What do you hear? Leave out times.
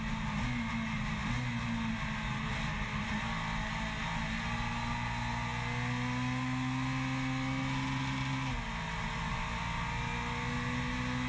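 Race car engine at high revs heard onboard during a hill-climb run. Its pitch climbs steadily and drops abruptly several times, over a constant rush of wind and road noise.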